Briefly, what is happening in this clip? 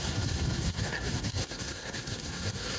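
Electric arc welding on a steel loader bucket, the arc crackling and sputtering steadily with no breaks.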